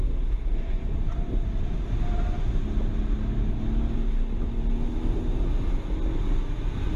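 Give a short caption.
BMW 335i's twin-turbo N54 straight-six heard from inside the cabin on track, revs climbing under acceleration and dropping back several times, over a heavy steady rumble of road and wind noise. Three brief sharp sounds cut through it.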